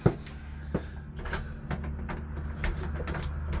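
A door latch and handle being worked, with a sharp click about a quarter second in, another about a second in, then lighter ticks and knocks, over a steady low rumble.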